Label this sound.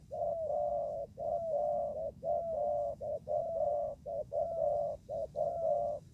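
dove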